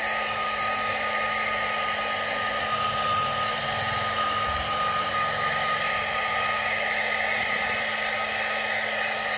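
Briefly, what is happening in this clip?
Handheld hair dryer running steadily, blowing on a wet kitten's fur: an even rush of air with a steady hum and a higher whine.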